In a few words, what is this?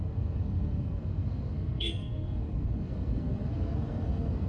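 wheel loader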